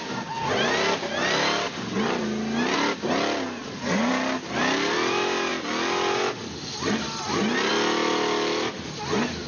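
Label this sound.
buggy engine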